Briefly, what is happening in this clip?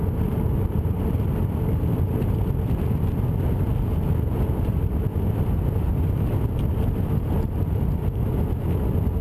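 Steady rumble of wind and rolling noise on a camera travelling along a paved trail, with a faint steady hum underneath.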